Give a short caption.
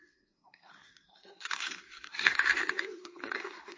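A person chewing hard, ash-coated wood charcoal close to the microphone.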